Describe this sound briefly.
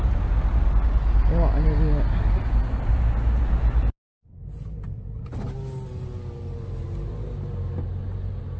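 A car driving past with a loud, low exhaust rumble. After a sudden break, a Lamborghini Gallardo's V10 runs quietly at low speed as the car creeps into a garage entrance, heard from inside another car.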